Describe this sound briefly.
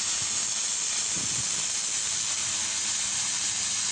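Pressure washer jet spraying against a stone wall: a steady high hiss of water, with a steady low hum underneath.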